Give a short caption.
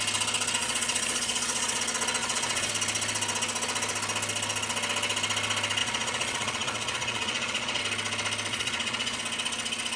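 Scroll saw running, its fine blade cutting out the interior slots of a thin basswood piece.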